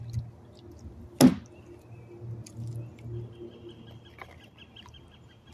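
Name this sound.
knock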